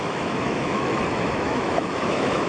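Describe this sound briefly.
Ocean waves breaking on a sandy beach in a steady rush of surf.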